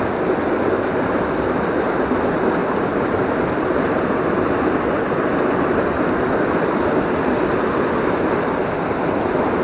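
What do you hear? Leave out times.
Mountain river rapids: whitewater rushing steadily over boulders.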